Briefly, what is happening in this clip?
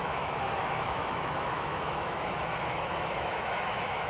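Airbus A380's four jet engines on landing: a steady, even engine noise with no change through the touchdown and rollout.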